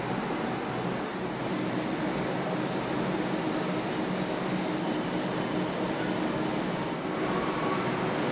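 Steady factory machinery noise: an even hiss and hum with faint low steady tones, growing slightly louder about three-quarters of the way through.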